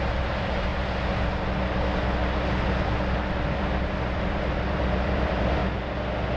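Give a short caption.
Cat Lexion 585R combine harvesting corn, running steadily with a droning note.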